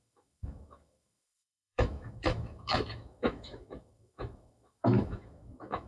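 Close-miked eating sounds of a person eating by hand: after a short quiet, a run of sharp, wet smacks and clicks of chewing and handling food for about four seconds.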